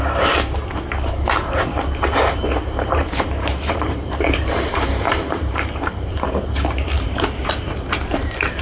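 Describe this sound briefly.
Close-miked chewing and biting of rice and fatty pork curry eaten by hand.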